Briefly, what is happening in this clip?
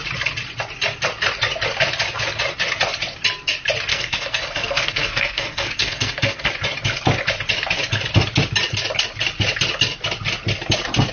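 Eggs being beaten with a metal utensil in a glass mixing bowl.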